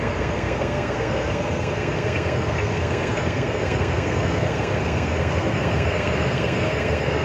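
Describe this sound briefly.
Truck engine and road noise heard from inside the cab while driving, a steady rumble with faint humming tones.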